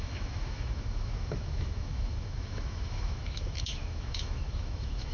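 A few sharp metallic clicks of small steel parts being worked by hand onto the gear cluster of a Puch ZA50 moped engine: one faint click, then three or four in quick succession past the middle. A steady low hum runs underneath.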